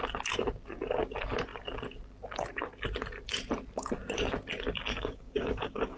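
Close-miked mouth sounds of a person biting and chewing a chunk of braised meat in chili oil: wet smacks and crunchy crackles, several a second, in an irregular pattern.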